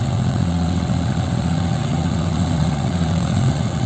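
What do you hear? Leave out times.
John Deere 4WD tractor's diesel engine running steadily under load while pulling a rotary tiller through flooded paddy mud.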